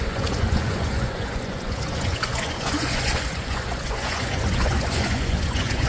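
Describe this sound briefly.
Low rumble of a motor yacht's engines as it heads away across the water, mixed with wind buffeting the microphone.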